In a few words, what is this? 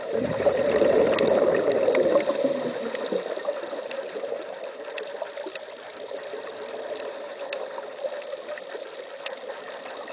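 scuba bubbles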